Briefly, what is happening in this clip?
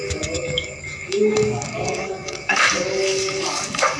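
A kitten pouncing on a toy dangling on a string beside a wooden table leg: scuffling and light clicks.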